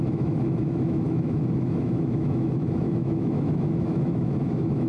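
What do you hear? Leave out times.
Cabin noise of a Boeing 767-300 airliner in flight: the steady drone of the engines and rushing airflow, with a constant low hum running through it.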